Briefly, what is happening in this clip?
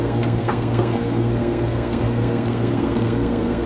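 Steady low mechanical hum of a large store's background, with a few faint clicks and handling noises.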